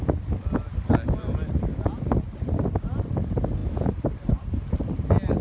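Strong wind buffeting the microphone: a loud, constant, gusting rumble.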